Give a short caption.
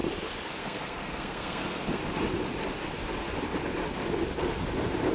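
Snowboard scraping and carving over snow during a downhill run, with wind buffeting the microphone, the loudness rising and falling with each turn.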